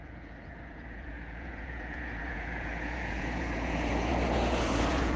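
A vehicle passing by: its noise builds steadily for about five seconds, peaks near the end, then starts to fade.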